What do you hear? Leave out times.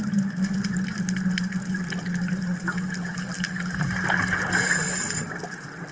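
Underwater sound heard through a dive camera's housing: a steady low hum under a wash of water noise.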